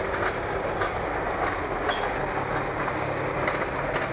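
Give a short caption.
London Underground Northern line train heard from inside the carriage, running through a deep tunnel with a steady rumble and rattle.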